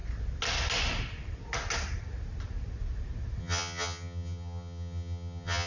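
Wood fire crackling in a fireplace: sharp pops come in three quick pairs, then a single pop near the end, over a faint low hum.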